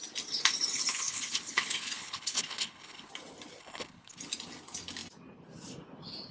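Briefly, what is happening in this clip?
Bife de chorizo (strip steak) sizzling and crackling on a hot ridged griddle pan, cooked medium and being lifted off with wooden tongs.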